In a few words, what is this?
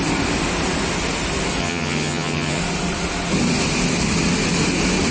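bus engine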